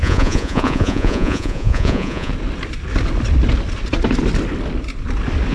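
Focus SAM² electric mountain bike riding fast down a dirt trail: tyres rolling over dirt and roots, with the bike rattling and knocking over bumps and a low wind rumble on the microphone.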